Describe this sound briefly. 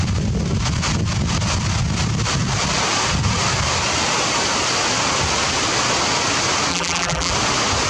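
Heavy rain pouring down as a steady, loud hiss, with wind buffeting the microphone as a low rumble.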